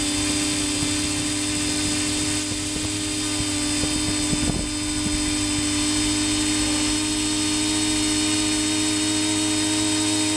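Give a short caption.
Motors and propellers of a radio-controlled model aircraft heard through its onboard camera, running at a steady high whine with several even tones during a climb.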